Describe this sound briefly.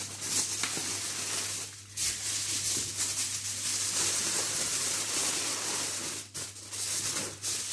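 Aluminium foil crinkling and crumpling, on and off, as it is folded and pressed by hand around a parcel wrapped in large leaves. A faint steady low hum runs underneath.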